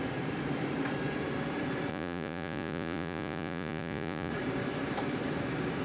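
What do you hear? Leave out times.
Steady cabin drone inside a Boeing 747-8 airliner on approach: engine and airflow noise at an even level, with a few faint steady tones running through it.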